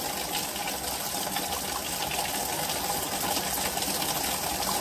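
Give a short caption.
Heavy rain pouring down in a steady hiss.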